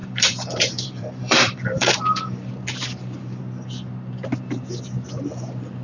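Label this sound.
foil wrapper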